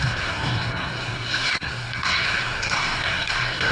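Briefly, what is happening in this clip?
Pickup ice hockey heard from behind the goal: skate blades scraping on the ice.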